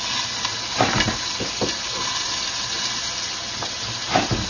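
Salmon steaks sizzling steadily in a frying pan, with a few dull knocks of a chef's knife on a wooden cutting board as salmon is sliced. The loudest knocks come about a second in and near the end.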